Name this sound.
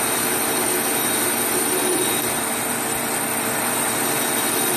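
metal lathe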